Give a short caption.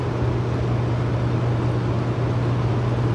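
A passing tanker's engine and machinery giving a steady low hum.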